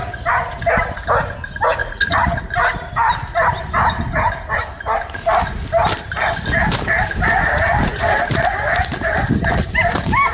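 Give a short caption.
Swiss hound (Schweizer Laufhund) baying.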